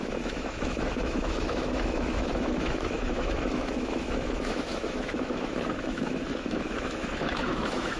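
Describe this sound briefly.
Mountain e-bike riding over a trail: a steady rolling rattle with wind buffeting the microphone, broken by scattered sharp knocks and clatters.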